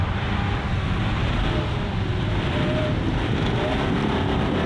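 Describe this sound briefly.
Off-road 4x4 engines revving under load as the vehicles climb a steep dirt slope, the pitch rising and falling with the throttle. In each of the two shots the engine note slides down as the driver eases off.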